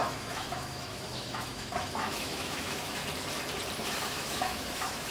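Thick creamy curry sauce simmering in a frying pan, with scattered small pops of bubbles breaking through it. A wooden spoon stirs through the sauce at the start.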